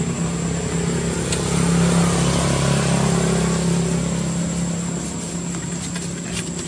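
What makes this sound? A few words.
vehicle engine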